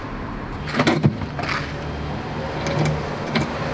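A car door unlatching with a few sharp clicks about a second in and opening, over a low steady hum.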